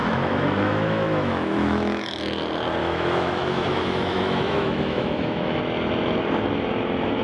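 Drag car accelerating hard down the strip at full throttle. Its engine note climbs, then drops sharply as it passes close by about two seconds in. A steady engine note follows and rises slowly as the car keeps pulling away.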